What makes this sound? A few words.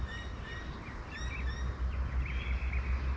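bird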